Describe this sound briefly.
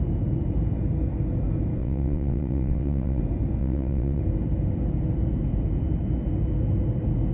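Aircraft in flight heard from inside the cabin: a steady, loud roar of engines and rushing air with a few faint steady hums.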